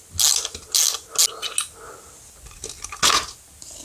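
Small hand ratchet clicking in short bursts as it unscrews the screws holding the mass airflow sensor in its plastic housing, with a louder scrape about three seconds in as the sensor comes out.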